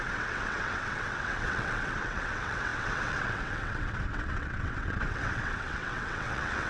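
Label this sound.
boat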